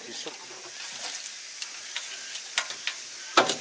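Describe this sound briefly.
Sharp metallic knocks and clicks as the hinged fuel-filler cover on the side of a Kubota ARN460 combine harvester is opened by hand and the filler cap handled.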